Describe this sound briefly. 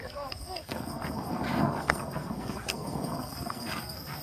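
Longboard wheels rolling on asphalt with a pack of dogs' paws and claws pattering alongside, a steady rolling noise with quick ticks that grows louder as they come closer.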